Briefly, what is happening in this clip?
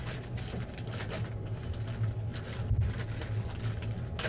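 Plastic trading-card pack wrappers crinkling and tearing as 2015 Bowman Baseball packs are ripped open, with cards rustling as they are handled.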